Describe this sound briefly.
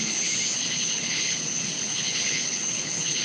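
Night insect chorus of crickets and katydids: a steady, unbroken high-pitched trill, with a rhythmic pulsing chirp repeating beneath it.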